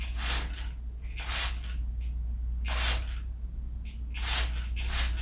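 Plastic fine-mist trigger spray bottle pumped in short hissing sprays, about five of them at uneven intervals, misting water onto orchid roots.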